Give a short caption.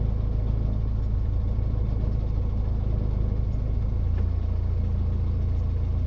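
A narrowboat's diesel engine running steadily at low revs as the boat moves slowly.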